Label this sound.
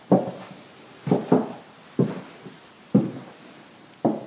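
footsteps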